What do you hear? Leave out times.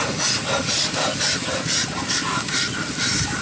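Knife cutting and scraping through cooked pork skin on a wooden board, with many small irregular clicks and crackles from a wood campfire.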